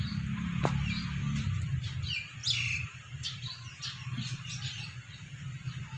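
Small birds chirping: a run of short, high chirps with quick falling notes, coming thickest from about two and a half seconds in. Under them a low rumble stops a little before that.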